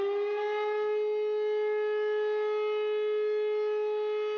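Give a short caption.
E57 electro-mechanical siren sounding the German 'Feueralarm' signal.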